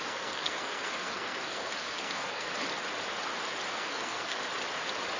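Steady rain falling, an even hiss with no breaks, under a constant high-pitched buzz.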